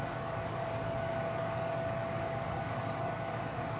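Aircraft machinery running on an airfield: a steady, unchanging drone with a constant high whine.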